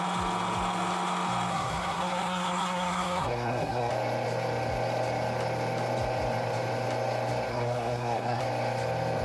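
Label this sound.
lathe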